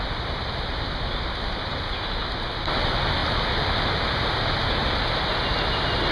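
Steady rain falling, an even hiss that gets a little louder about two and a half seconds in.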